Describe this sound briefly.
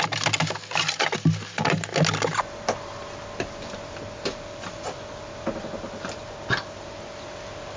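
Irregular metallic clinks, clicks and knocks of hand tools being handled and the wooden engine cover of a sailboat being opened.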